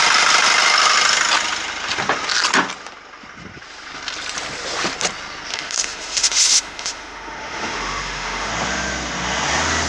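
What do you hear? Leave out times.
A 2008 Nissan Navara D22's 2.5-litre four-cylinder turbo-diesel idles steadily, heard close up in the engine bay.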